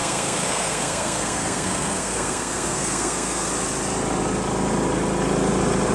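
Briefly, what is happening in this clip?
John Deere L100 riding lawn tractor's Briggs & Stratton Intek 17 hp engine running steadily as the tractor is driven on pavement.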